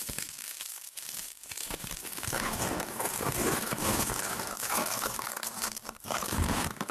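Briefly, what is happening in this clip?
Aluminium foil wrapped over a Blue Yeti microphone's grille, crinkled and rubbed by fingertips right on the mic.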